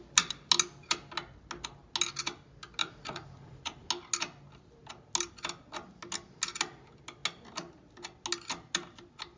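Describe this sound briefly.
Metal wrench turning the bolt that holds an encoder bracket on a longarm quilting machine's carriage, loosening it.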